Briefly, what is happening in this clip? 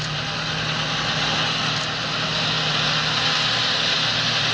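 John Deere combine harvester at work with a tractor running alongside: a steady engine drone under a loud hiss.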